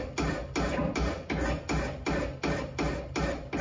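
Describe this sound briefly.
Abrasive paper rubbed by hand over a steel hatchet head held in a vise.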